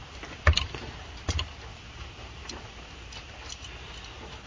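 Sparse light clicks and taps from hands working at a valve spring compressor on a cylinder head while the lock is fitted: two sharper clicks in the first second and a half, then fainter ticks and one more click near the end.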